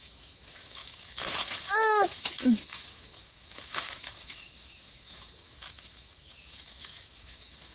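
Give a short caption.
Hand-picking small oranges from a citrus tree: leaves rustling, stems snapping and fruit dropping into a woven basket, heard as scattered short clicks and crackles.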